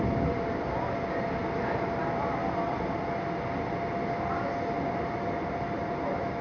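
Seoul Subway Line 9 train car running, heard from inside the passenger car: a steady rumble and hiss of wheels on rail, with a thin steady whine above it throughout.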